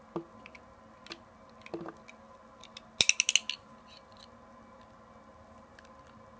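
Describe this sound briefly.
Utility knife blade slicing and scraping through soft glycerin soap.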